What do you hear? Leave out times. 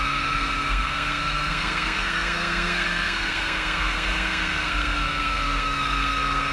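Rotax engine and pusher propeller of a powered parachute running in flight, heard loud from the seat. The engine's pitch wavers gently up and down and eases lower overall as the aircraft descends toward a field.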